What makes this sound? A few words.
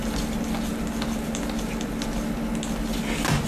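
card pack wrapper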